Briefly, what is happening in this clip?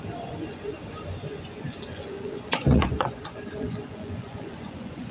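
A cricket chirping in a steady, high, rapidly pulsing trill.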